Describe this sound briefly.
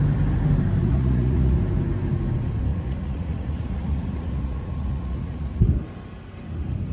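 Outdoor road-traffic sound.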